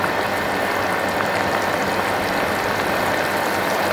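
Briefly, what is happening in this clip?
Coconut-milk vegetable stew simmering in a pan, a steady bubbling hiss.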